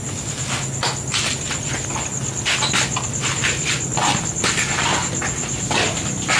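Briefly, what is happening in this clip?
Irregular footsteps and scuffs of people walking about, over a steady high-pitched insect trill and a steady low hum.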